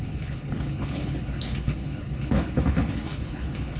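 A homemade varnished storage box handled and set down on a tabletop: one sharp knock about two and a half seconds in, then a few lighter knocks, over a low steady room hum.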